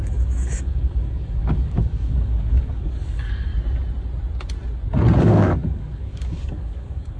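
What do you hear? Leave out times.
Steady low rumble of a pickup truck's engine and tyres heard from inside the cab while driving through standing floodwater.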